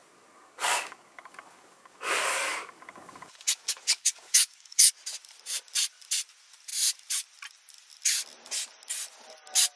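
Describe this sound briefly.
Repeated finger-whistle attempts: short, breathy puffs of air blown hard past the fingers and curled tongue.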